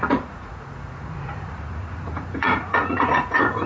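Metal parts of a stripped Kohler Command engine clinking and knocking as the camshaft is worked loose inside the crankcase. There is one click near the start, then a quick run of sharp, slightly ringing clinks in the last second and a half, the first of them the loudest.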